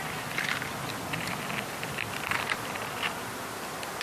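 Close-up faint, irregular ticking and crackling of a black wood ant feeding on bun remains in a paper bag, small scattered clicks of paper over a steady hiss, with one sharper click a little past halfway.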